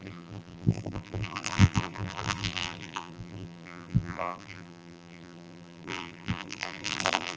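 A metal spoon clicking and tapping against a pot and a plastic bag as soft churro dough is scooped into the bag, with the plastic crinkling now and then.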